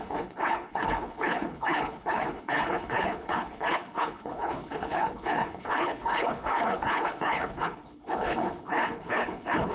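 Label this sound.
spoon stirring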